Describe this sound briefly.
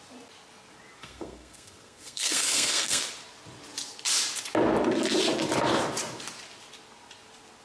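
Masking tape being pulled off the roll in two noisy rips.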